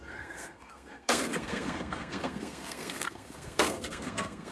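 Two shots from a big-bore double rifle, about two and a half seconds apart, each a sudden loud blast with a trailing echo.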